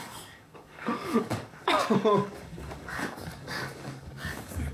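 A person's voice: two short vocal sounds, about a second and two seconds in, with fainter scattered sounds after.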